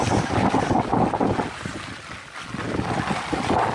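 Floodwater splashing and sloshing in uneven surges, with wind buffeting the microphone. It swells about a second in and again near the end.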